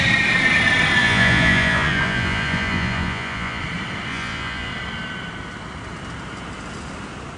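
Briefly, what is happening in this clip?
K5000 Stadtbahn light-rail train passing close by.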